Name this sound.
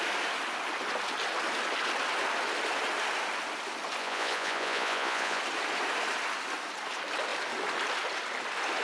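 waves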